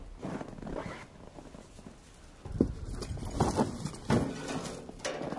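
Footsteps crunching in snow, an uneven series of steps.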